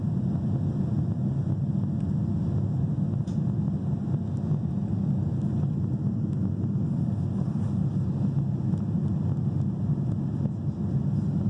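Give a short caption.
Steady cabin noise inside a Boeing 787-9 in flight: an even, low rumble of its GEnx-1B engines and the airflow over the fuselage, heard from a window seat.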